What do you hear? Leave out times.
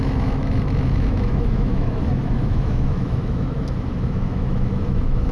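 Steady low rumble of a car's engine and tyres heard from inside the moving car's cabin while driving through city traffic.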